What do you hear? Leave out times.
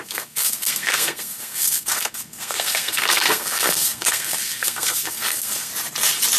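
Pages of a handmade junk journal turning and being smoothed down by hand.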